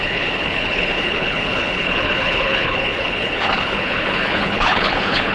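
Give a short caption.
Steady mechanical running noise of a rotor balancing machine.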